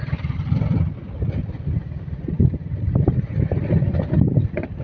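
A motorbike running as it rides along a dirt track, with wind buffeting the microphone in uneven low gusts.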